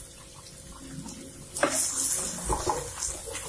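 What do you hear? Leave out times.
Chopped onions sizzling in hot ghee in a kadhai, a faint steady hiss.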